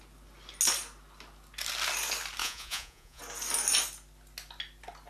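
Metal jingling and clinking of a dog's collar hardware as the collar is taken off: a sharp clink about half a second in, then two longer jingling bursts around one and a half and three and a half seconds in.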